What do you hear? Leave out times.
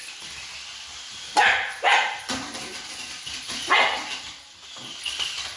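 Small dog barking at a remote-control stunt car it is chasing.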